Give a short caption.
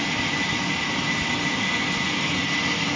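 Horizontal band sawmill sawing through a squared log: a steady, loud hiss and drone of the band blade in the wood and the machine's drive, with a constant high tone over it.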